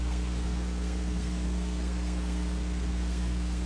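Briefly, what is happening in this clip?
Steady low hum with an even hiss over it, the background noise of an old film soundtrack; nothing else sounds.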